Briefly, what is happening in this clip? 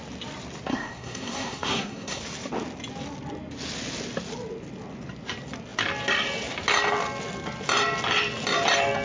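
Thin clear plastic bags crinkling and rustling in irregular bursts as they are handled and pulled off a newly unboxed cooking pot.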